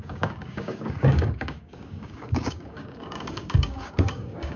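Handling noise: irregular clicks and taps with a few dull thumps as the phone is moved about and things are handled close to it.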